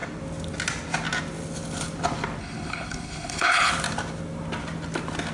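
Plastic blister pack being peeled and torn away from a Hot Wheels cardboard card: faint crinkling, scraping and small clicks, with one sharp, loud snap about three and a half seconds in.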